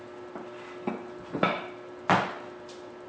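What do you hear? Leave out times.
Metal rods clinking and knocking against each other and the workbench as they are handled: four or five sharp clinks with a short ring, over a faint steady hum.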